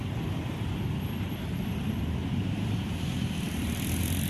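Steady low rumble of road traffic, with a vehicle engine growing louder about four seconds in.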